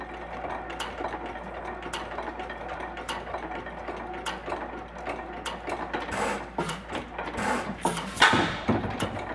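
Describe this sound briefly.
International Harvester 10 hp Famous hit-and-miss stationary gas engine running.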